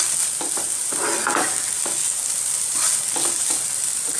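Onion, grated potato and green chillies frying in oil in a non-stick pan, sizzling steadily as a spoon stirs and scrapes them around, with a sharper scrape about one and a half seconds in.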